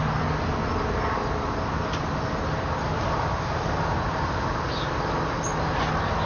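Steady outdoor background noise, a low buzz and hiss, with a couple of brief, faint high chirps in the second half.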